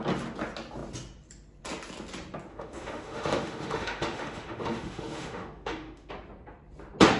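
Rustling and crinkling of grocery bags and packaging as groceries are unpacked onto a kitchen counter, with a loud sharp crackle or knock about seven seconds in.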